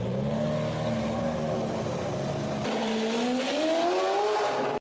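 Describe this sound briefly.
Supercar engines, among them a Bugatti EB110 and a Lamborghini Aventador, both V12s, revving and accelerating away one after another in short clips cut together, the pitch climbing with each rev and falling back.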